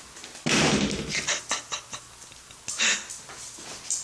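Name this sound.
cat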